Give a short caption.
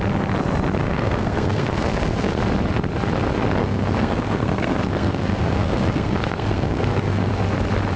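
Quadcopter drone's motors and propellers running in flight, a steady loud buzzing hum, mixed with wind rushing over the microphone on the drone.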